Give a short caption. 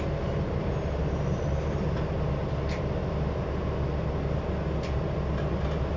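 Cabin sound of a New Flyer Xcelsior XD60 articulated bus under way: a steady low drivetrain hum.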